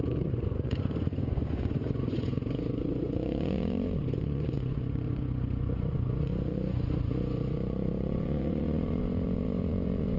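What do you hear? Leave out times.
Dirt bike engine running under the rider on a trail ride.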